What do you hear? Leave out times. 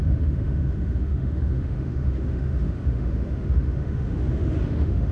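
A vehicle travelling along the highway: a steady, loud low rumble of engine and road noise.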